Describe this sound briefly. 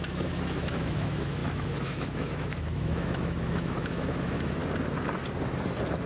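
Range Rover Sport (L494) driving over loose gravel and dirt: a steady engine drone with tyres crunching over stones.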